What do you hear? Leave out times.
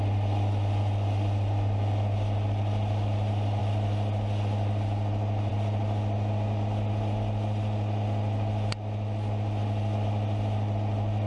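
Engine running steadily at one unchanging pitch.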